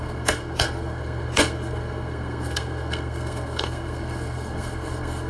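A few sharp taps and clicks at irregular intervals, the loudest about one and a half seconds in, over a steady low hum.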